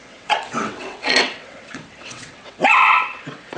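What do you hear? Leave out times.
Dog barking: a few softer barks.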